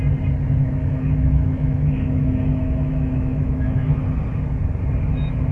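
Distant heavy road traffic, heard from high above as a steady low rumble with a faint underlying hum.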